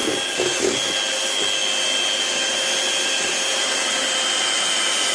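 De'Longhi electric hand mixer running steadily, its beaters whisking cake batter in a bowl, with a constant high motor whine; it cuts off suddenly at the very end.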